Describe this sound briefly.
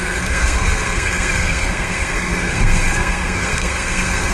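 Twin Suzuki outboard motors running steadily at speed, about 31 mph, with the boat back on both engines. Wind buffets the microphone in gusts, and water rushes past the hull.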